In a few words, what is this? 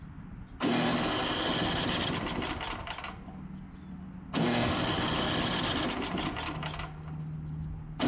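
engine starter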